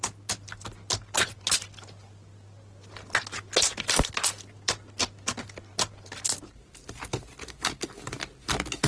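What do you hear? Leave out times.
Thick slime being squeezed and pressed by hand, its trapped air pockets popping in sharp clicks.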